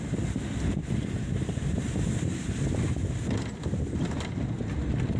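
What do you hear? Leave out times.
A bus running on the road, heard from inside the cabin at an open window: a steady engine drone mixed with body rattle and road and wind noise.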